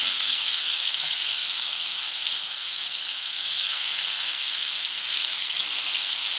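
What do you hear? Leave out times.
Hot oil sizzling steadily in a metal wok as diced food fries with tomato and chilli.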